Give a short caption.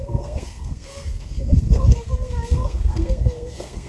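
Irregular low rumble and knocks of wind and handling on a phone's microphone.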